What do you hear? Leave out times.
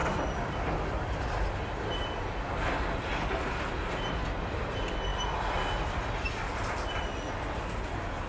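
Freight cars of a CSX train rolling past at steady speed: continuous wheel-on-rail rumble with clicks from the wheels.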